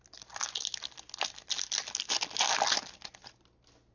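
A foil trading-card pack crinkling and tearing as it is ripped open by hand, in a run of crackles that grows loudest shortly before it stops.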